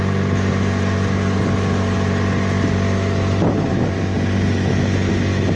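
Small boat's outboard motor running steadily at speed, with water rushing past the hull and wind on the microphone.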